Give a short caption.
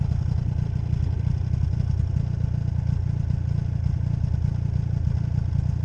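Snowmobile engine idling steadily close by, with a few faint clicks over it.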